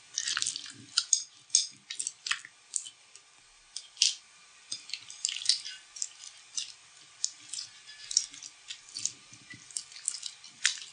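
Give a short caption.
Hands squishing and kneading sticky white fluffy slime, giving a dense run of wet crackles and small popping clicks.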